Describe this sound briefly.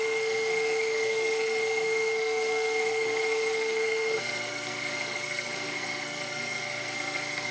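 Sherline CNC mill cutting Delrin with an end mill while the rotary fourth axis turns the stock. A steady high motor whine runs throughout, with stepper-motor tones that change with the feed.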